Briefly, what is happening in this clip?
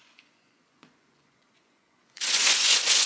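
Thin plastic food tray and lid being handled: a run of crinkling and clicking as the lid comes off.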